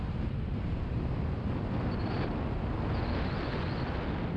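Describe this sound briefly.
Wind buffeting a helmet camera's microphone during a fast mountain-bike descent, with the tyres rolling over loose dirt.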